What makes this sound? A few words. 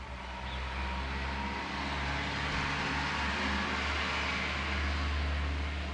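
engine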